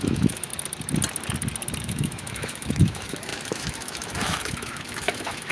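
Bicycle chain running over the sprockets of a pedalled bike's drivetrain, with faint clicks and a few dull low thumps. The loudest thump comes about three seconds in.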